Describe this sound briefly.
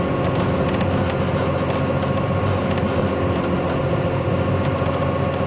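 An engine on a sea urchin diving boat running steadily, a constant drone with an even tone on top, and a few faint clicks and knocks from the deck.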